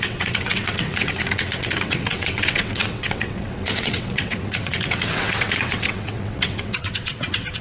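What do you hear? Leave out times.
Fast, continuous typing on a computer keyboard.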